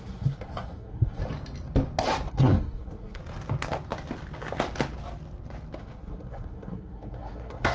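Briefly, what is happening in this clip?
Plastic shrink-wrap crinkling and tearing off small cardboard trading-card boxes as they are unwrapped and handled, with irregular crackles and a few louder knocks of boxes set on the table.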